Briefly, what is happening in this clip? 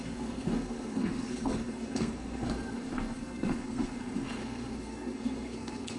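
Fish and tomato sauce simmering in a lidded wok, a steady bubbling and crackling over a low hum.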